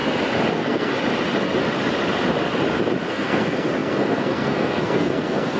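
Steady, loud noise of heavy road-construction machinery and vehicles running, starting abruptly.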